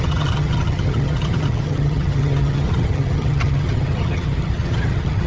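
Steady low rumble inside an Airbus A320 cockpit during the landing rollout: the airliner rolling along the runway on its landing gear with the engines at idle.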